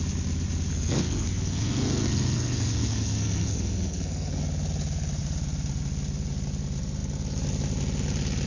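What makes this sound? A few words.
motorcycle engine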